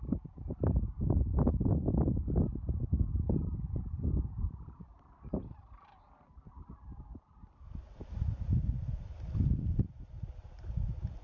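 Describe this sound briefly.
A flock of sandhill cranes calling, rattling and rolling, over a heavy, gusting low rumble of wind on the microphone.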